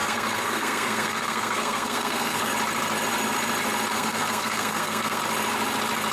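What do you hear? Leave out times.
Milling machine running.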